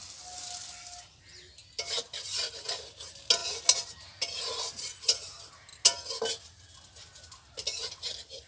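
A metal spatula scraping and clanking against a steel wok as pitha is worked in the pan, with a faint sizzle of frying. The scraping starts about two seconds in and comes in irregular strokes.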